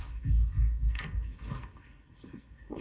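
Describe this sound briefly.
Phone handling noise.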